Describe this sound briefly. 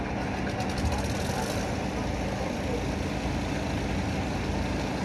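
An engine running steadily at idle, a constant hum over a noisy background, with faint voices.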